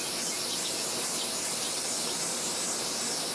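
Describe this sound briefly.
Insects chirping in a rapid, pulsing high-pitched trill over a steady background hiss.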